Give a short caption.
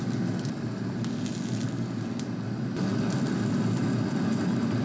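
Green peppers and tomato wedges sizzling on a hot ridged cast-iron grill pan.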